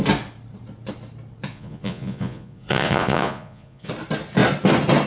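Scattered knocks and clanks of metal parts and tools being handled on a shop bench, with two louder clattering runs about three and five seconds in.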